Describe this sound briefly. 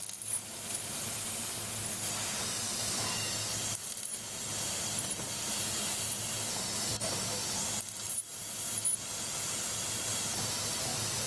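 Trumpf L3030 CO2 laser cutter cutting sheet steel.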